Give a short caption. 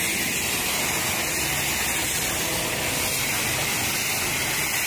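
Compressed-air spray gun spraying melamine polish in a steady hiss.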